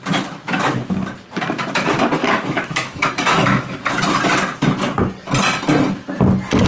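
Close handling noise from a plastic flask being picked up, moved and set down on a table among cups: a run of knocks and rustles, loudest near the end.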